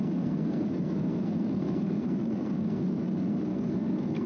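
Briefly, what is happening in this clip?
Boeing 737-800 cabin noise at takeoff thrust: the CFM56-7B turbofans and airflow make a loud, steady rumble as the jet finishes its takeoff roll, lifts off and climbs.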